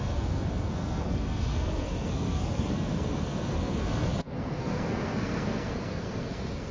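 Rough ocean surf washing and breaking on the beach, with wind buffeting the microphone. The sound drops out for an instant about two-thirds of the way through.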